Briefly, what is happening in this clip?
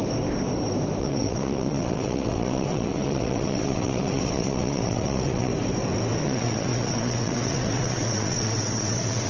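Turboprop engines of C-130 Hercules transport aircraft running on the ground: a steady low propeller drone under a high turbine whine.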